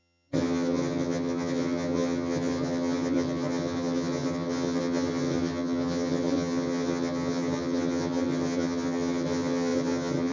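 Sonified pressure-sensor signal from a cavitation test, played back raw and unfiltered through a computer speaker: a steady tone with its overtone, from the dominant synchronous and harmonic components, over a dense hiss. It starts abruptly a little under half a second in and stays steady and loud.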